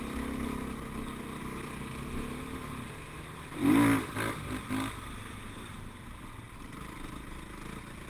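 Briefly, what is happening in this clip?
Dirt bike engine running as the bike rides along a rough dirt track, heard from a helmet camera.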